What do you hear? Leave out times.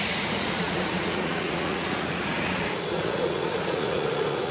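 Airbus A320-214's CFM56-5B turbofan engines running at low taxi power as the airliner rolls past: a steady jet whine over a low rumble.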